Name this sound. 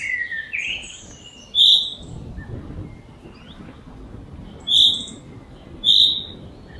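bird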